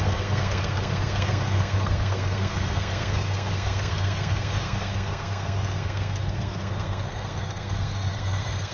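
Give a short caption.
Kubota DC-93 rice combine harvester's 93-horsepower diesel engine running steadily under load while cutting and threshing, with a steady low hum, slowly fading as the machine pulls away.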